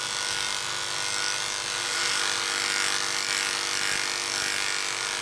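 Electric dog grooming clippers with a comb attachment running steadily, a buzzing motor hum with a hiss of blades, as they skim through a long, soft coat.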